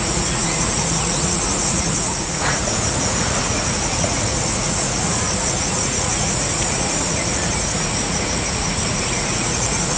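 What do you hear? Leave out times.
Steady, high-pitched chorus of insects chirring without a break, with a faint tick or two.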